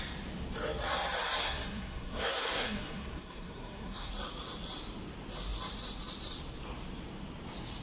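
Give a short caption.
Pencil sketching on paper on a drawing board: short scratchy strokes.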